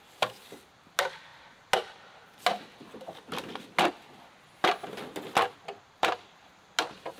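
Repeated sharp strikes of a machete on bamboo poles, roughly one every three-quarters of a second, each with a brief hollow ring, with lighter knocks of poles against each other in between.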